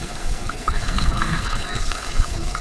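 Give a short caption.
Seawater sloshing and splashing, muffled by a waterproof camera housing.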